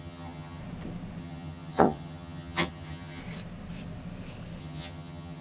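Chef's knife slicing large green onions on a plastic cutting board: soft swishes of the blade through the stalks and two knocks of the knife on the board, a sharper one about two seconds in and a lighter one just after.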